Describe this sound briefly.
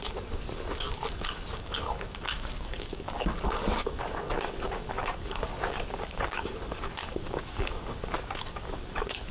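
A person eating by hand: chewing and biting with many sharp, irregular crunches and mouth clicks.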